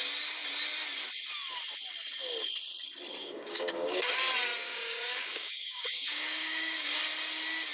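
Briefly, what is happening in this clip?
Abrasive cut-off saw (Maktec chop saw) cutting steel tube.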